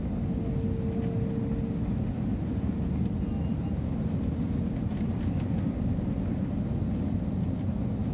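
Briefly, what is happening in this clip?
Airliner cabin noise at a window seat over the wing on approach: the engines and rushing air make a loud, steady noise, with a constant hum near one pitch running through it.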